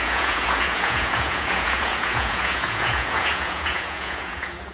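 Audience applauding, dense and steady at first, then thinning out and dying away near the end.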